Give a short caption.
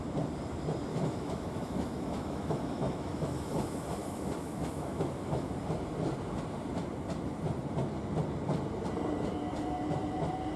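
A Southeastern Electrostar electric train runs slowly past. Its wheels click steadily over rail joints and points.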